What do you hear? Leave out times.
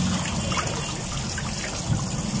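Tap water running steadily into a stainless steel pot full of water, splashing as hands rinse sliced milkfish in it.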